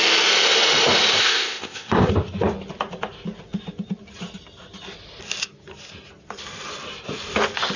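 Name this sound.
belt sander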